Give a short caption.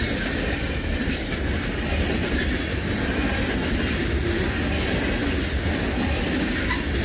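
Freight train cars rolling past with a steady rumble of wheels on the rails, broken by thin, high-pitched wheel squeals that come and go.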